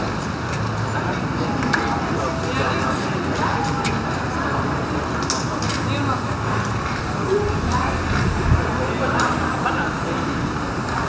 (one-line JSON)
{"title": "Avenue du Mont-Royal E, Montréal, QC, Canada - Busy street, skater and chatter", "date": "2021-08-18 20:10:00", "description": "Mont Royal ave, Zoom MH-6 and Nw-410 Stereo XY", "latitude": "45.53", "longitude": "-73.58", "altitude": "51", "timezone": "America/Toronto"}